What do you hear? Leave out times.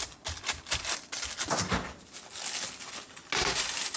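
Clear disposable plastic glove crinkling and rustling in long stretches as filling is pressed into shiitake mushroom caps, with short pauses between.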